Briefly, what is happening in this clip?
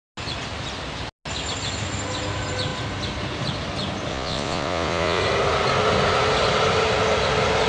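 Electric locomotive running past on the tracks.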